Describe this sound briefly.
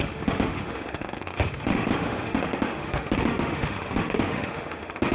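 Fireworks display.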